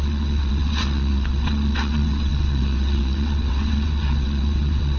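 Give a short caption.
Steady low electrical hum with a faint high whine, the background noise of the recording itself.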